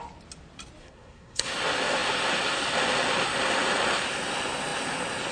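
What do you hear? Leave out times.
Workshop taps and clicks.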